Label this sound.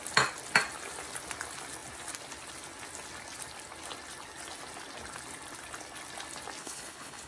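simmering curry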